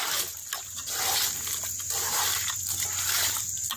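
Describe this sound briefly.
Wet squelching and squishing of a hand working fish steaks through thick masala marinade in an aluminium pot, with a few sharp clicks.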